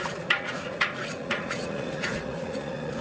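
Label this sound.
hog scraper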